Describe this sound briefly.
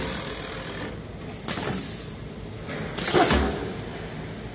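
Automatic radiator tank and header plate clinching machine at work.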